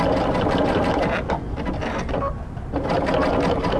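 Domestic sewing machine with a walking foot, stitching a wide decorative smocking stitch through minky plush binding in a fast, even rhythm. There is a sharp click about one and a half seconds in, a brief lull, and stitching resumes shortly before the end.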